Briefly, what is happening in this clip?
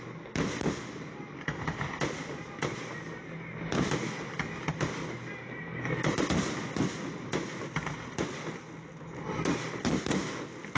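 Aerial fireworks display.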